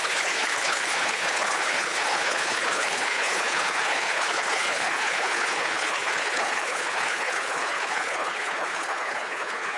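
A large congregation applauding: a sustained, dense clapping that swells up quickly at the start, holds steady and eases off slightly near the end.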